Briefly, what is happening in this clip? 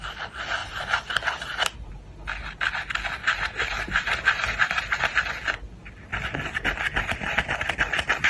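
A clear plastic tool scraping into the pans of a pressed-eyeshadow palette, crumbling the powder.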